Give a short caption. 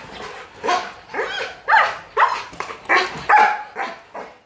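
Rottweilers barking over and over in quick clusters, excited play barking as they jump for a balloon.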